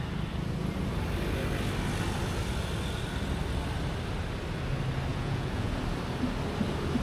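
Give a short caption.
Busy city street traffic: engines of passing vehicles running steadily over a continuous road noise.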